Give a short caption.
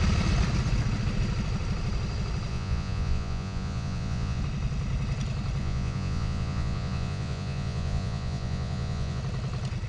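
A vehicle engine running steadily.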